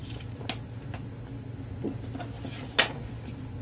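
Small clicks and taps of craft materials being handled on a work table, with one sharp click about three seconds in, over a faint steady low hum.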